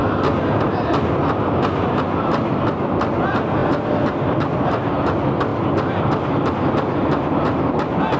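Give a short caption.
Powwow drum group.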